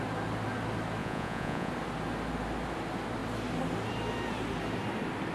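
River rapids rushing over rock slabs: a steady, unbroken roar of running water.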